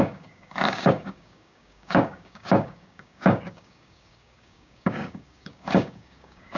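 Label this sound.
chopping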